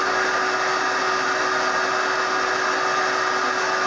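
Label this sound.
shop vacuum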